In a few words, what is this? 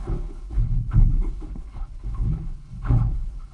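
waves on hull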